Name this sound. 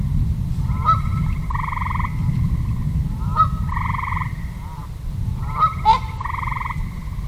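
waterfowl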